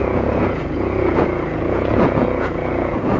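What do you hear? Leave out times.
Motorcycle engine pulling the bike up a steep, rutted dirt trail.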